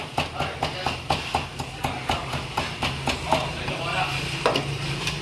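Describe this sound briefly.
Heavy Chinese cleaver chopping roast meats (roast pork and char siu) on a wooden chopping board.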